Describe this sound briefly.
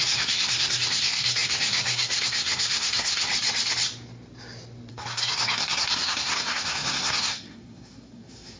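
Fast, even rubbing strokes like hand sanding, in two bouts.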